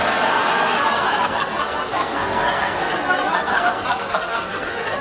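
Studio audience laughing: a wave of laughter that starts suddenly and slowly tapers off near the end.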